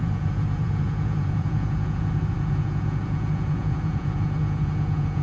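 Develon DL280 wheel loader's diesel engine running steadily at idle, heard from inside the cab while the loader arm is being raised.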